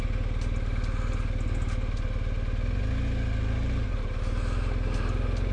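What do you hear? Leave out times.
BMW R1250 GS Adventure's boxer-twin engine running at low speed on a rocky dirt trail, with scattered clicks and knocks throughout.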